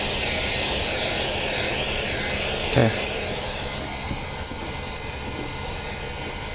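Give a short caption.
Handheld electric heat gun blowing steadily while it warms vinyl wrap film.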